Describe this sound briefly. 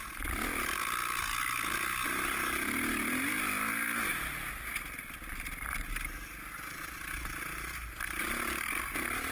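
Dirt bike engine under way, its pitch rising and falling again and again as the throttle is opened and eased.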